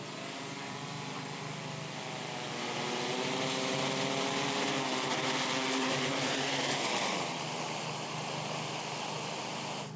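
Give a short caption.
Freefly ALTA Pro heavy-lift multirotor drone flying on seven motors: a propeller hum whose pitch wavers as it is steered in to land.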